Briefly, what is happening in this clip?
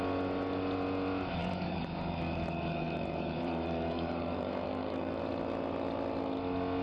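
Vintage racing motorcycle engine at full throttle, heard from on board. Its pitch climbs steadily and drops back several times at each gear change, over a steady rush of wind.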